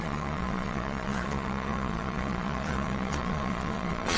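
Scania truck's diesel engine idling steadily, heard from inside the cab. About four seconds in comes a single sharp click: the fifth-wheel coupling jaws locking onto the semi-trailer's kingpin.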